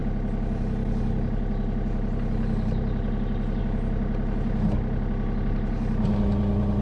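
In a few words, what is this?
excavator engine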